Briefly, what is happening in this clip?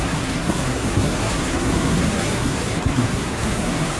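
Heavy storm surf breaking on a rocky shore: a steady low rush of crashing waves, with wind on the microphone adding small low thumps.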